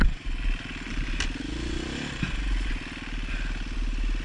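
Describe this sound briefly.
KTM enduro dirt bike's engine revving up and down as it is ridden over rocky ground, with clattering knocks of chassis and stones.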